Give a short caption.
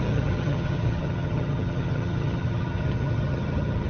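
Van's RV-10 light aircraft's piston engine and propeller droning steadily on final approach, heard from inside the cabin, with a deep hum and a few steady higher tones.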